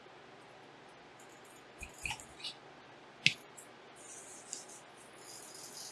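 Small clicks and taps of graphics-card parts being handled while the card is taken apart, with one sharper click about three and a half seconds in, then soft high-pitched rustling.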